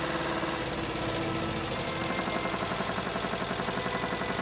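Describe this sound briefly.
Diesel engine of a New Holland L445 skid steer loader running steadily as the machine drives up on a warm-up test run.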